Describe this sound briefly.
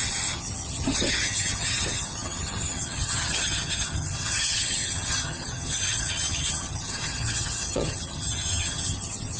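Dental suction tube hissing steadily at the patient's mouth during a dental procedure, swelling and easing a little as it is moved.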